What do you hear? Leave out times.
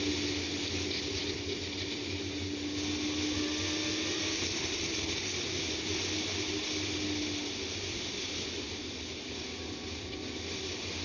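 Ford Explorer V8 cruising on the road, heard through an outside-mounted action camera: steady wind and road noise over a low engine hum, with a faint tone that drifts slowly up and down in pitch as the speed changes.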